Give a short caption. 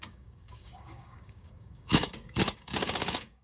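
Air impact wrench hammering in two short bursts.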